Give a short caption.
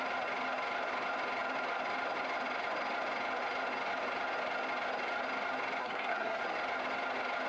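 Metal lathe running steadily with the chuck spinning, turning down hexagon bar stock: a steady machine whine with several held tones that does not change.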